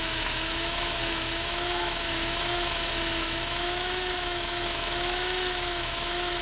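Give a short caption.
Electric car conversion's DC traction motor spinning free with no load, powered off a 12-volt car battery through jumper cables: a steady hum whose pitch wavers slightly, the motor turning smoothly on its new bearings.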